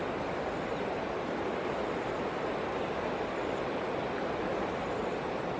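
Steady, even rushing outdoor ambience by a river, with no distinct splashes or knocks standing out.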